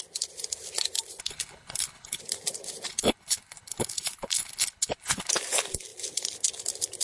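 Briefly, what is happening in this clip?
Hands dismantling a camping cot's aluminium pole frame: crinkling and rustling come in several bursts, with sharp clicks and knocks as the poles come free.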